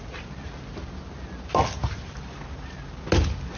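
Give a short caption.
Firewood logs thrown out of a trailer, landing with hard wooden knocks on a pile of logs.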